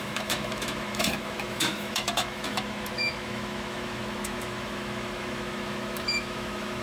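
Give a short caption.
Simplex fire alarm control panel keypad beeping with each key press.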